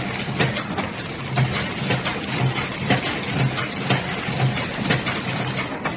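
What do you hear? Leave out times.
Automatic energy-ball flow-wrapping machine running: a steady mechanical clatter with a regular knocking rhythm from its feed and wrapping mechanism.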